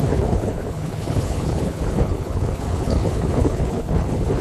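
Wind buffeting the microphone aboard a glass-bottom tour boat: a steady low rumble mixed with the sound of the boat moving through choppy water.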